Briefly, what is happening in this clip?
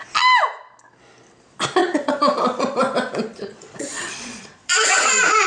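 A baby laughing in quick bursts.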